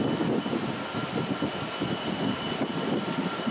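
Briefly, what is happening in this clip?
Class 66 diesel freight locomotive approaching from a distance, its two-stroke V12 engine a low, steady drone.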